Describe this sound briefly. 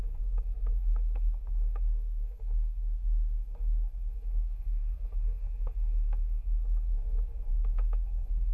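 Mercedes-Benz ML350 BlueTec 4Matic SUV driving on a gravel and dirt track: a steady, deep rumble from the moving vehicle, with scattered small clicks and knocks of stones under the tyres.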